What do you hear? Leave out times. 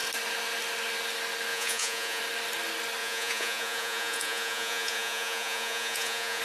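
Scattered light clicks and taps of hands handling and fitting laptop parts, a display panel and internal components, over a steady hum with several held tones.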